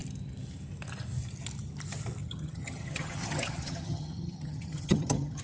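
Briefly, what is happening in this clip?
Water lapping and sloshing against a canoe's hull as it moves, with scattered light knocks and clicks on the boat over a steady low hum.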